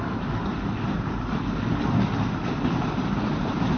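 Airport apron noise: a steady low rumble of engines and ground machinery.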